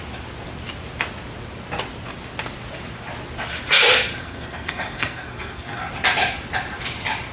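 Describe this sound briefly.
Scattered light clicks and knocks from hands working a toothed rubber timing belt over the gears and pulleys of a VW/Audi AEB 1.8T 20-valve engine.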